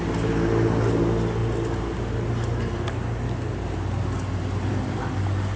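An engine running steadily with a low hum, its note changing near the end.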